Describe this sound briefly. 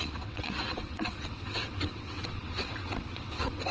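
Fingers digging and scraping through loose sand and grit in a rock pocket: faint scraping with many small, scattered clicks.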